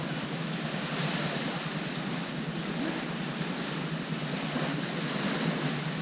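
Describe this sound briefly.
Small waves of a calm sea washing onto a sandy beach: a steady, even wash of surf.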